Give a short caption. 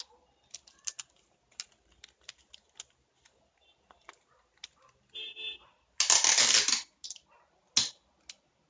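Cellophane wrapping paper crinkling and crackling as it is folded and wrapped by hand, in many short sharp crackles.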